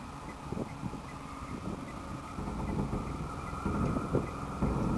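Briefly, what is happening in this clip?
Car engine running, heard from inside the cabin.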